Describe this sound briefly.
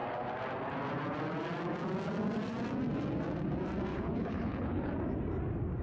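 Single-engine F-16 fighter jet flying a display pass, its engine making a loud continuous jet noise.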